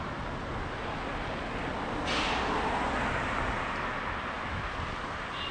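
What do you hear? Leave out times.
Steady rush of road traffic noise.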